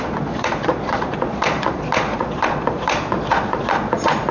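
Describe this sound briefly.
Knife slicing a green bell pepper into thin strips on a plastic cutting board.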